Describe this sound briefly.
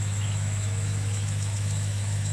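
A motor humming steadily at a low pitch.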